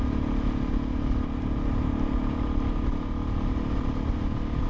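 Kawasaki KLX 400's single-cylinder four-stroke engine running at a steady highway cruise, its note holding an even pitch, with wind and road noise rumbling underneath.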